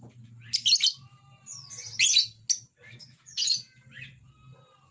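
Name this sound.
lovebird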